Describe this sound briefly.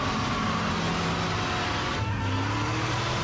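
V8 engine of a Jeep Wrangler run at high revs with its tyres spinning and flinging mud in deep mud.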